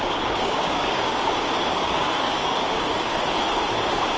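Small river running over rocks: a steady rush of flowing water.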